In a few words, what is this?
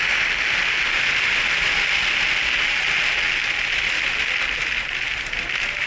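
firecrackers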